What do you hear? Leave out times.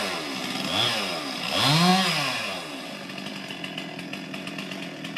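Two-stroke chainsaw running at a steady idle and revved up and down in bursts.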